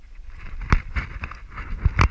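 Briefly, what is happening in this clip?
Handling noise on a GoPro action camera in its housing, worn on the arm of a bungee jumper hanging on the cord: rubbing and scraping against clothing and harness, with sharp knocks.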